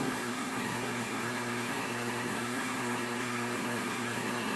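Steady mains hum, strongest around 120 and 240 Hz with fainter overtones above, over a soft even hiss, from the Alpha 9500 HF linear amplifier's power supply and cooling blower while it transmits at about 1,500 watts.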